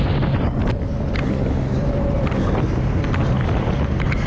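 Jet ski running at speed through choppy waves, its engine a steady hum under heavy wind buffeting the microphone, with repeated sharp slaps and splashes as the hull hits the chop.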